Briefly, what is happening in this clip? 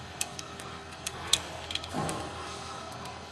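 Scattered metallic clicks and clinks of hand tools and bolts being worked at a car's automatic transmission oil pan.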